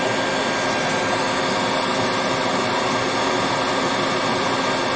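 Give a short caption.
Custom-made solder fume extractor's fan running with a steady whir and a constant hum.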